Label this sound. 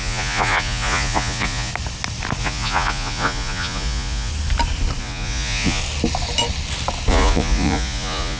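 cooking utensils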